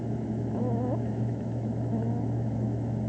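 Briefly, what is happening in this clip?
Steady low hum with hiss, the background noise of an old home-video recording.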